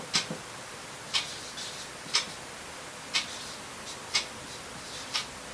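A clock ticking quietly and evenly, about once a second.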